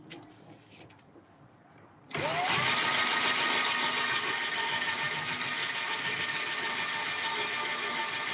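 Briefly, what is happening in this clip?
Bosch cordless drill spinning a circular-saw armature while a file scrapes its copper commutator.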